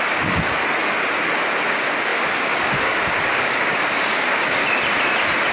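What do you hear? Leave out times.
Short-beaked echidna rummaging in leaf litter: faint rustling and a few soft low thuds over a steady outdoor hiss.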